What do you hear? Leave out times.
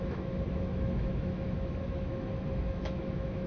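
Cabin noise inside an Embraer E190 taxiing: the steady hum and whine of its GE CF34 turbofans at taxi power.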